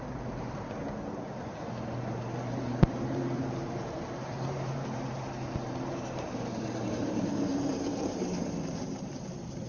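Lima OO gauge model Class 42 Warship diesel locomotive with four coaches running on the layout's track: the electric motor whirring and the wheels running on the rails, growing louder as the train comes past and fading near the end. A single sharp click about two and a half seconds in.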